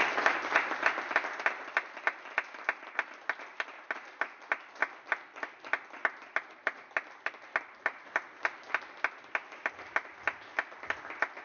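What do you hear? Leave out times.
Audience applauding.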